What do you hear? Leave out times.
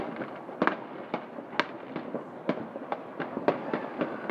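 New Year's Eve fireworks and firecrackers going off across a city: many distant bangs running together into a steady crackle.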